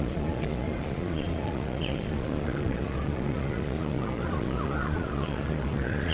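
Outdoor ambience: a steady background hiss with a few short, high chirps and a brief cluster of faint calls around the middle.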